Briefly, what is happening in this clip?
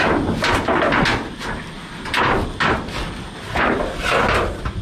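An irregular series of sharp knocks and crackling rustles, about a dozen, unevenly spaced.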